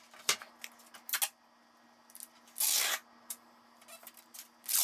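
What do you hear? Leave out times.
Sheathing tape pulled off its roll in short tearing rips, many times at irregular intervals, as it is laid along wooden boards. A steady low hum runs underneath.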